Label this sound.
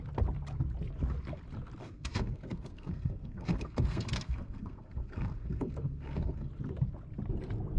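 water lapping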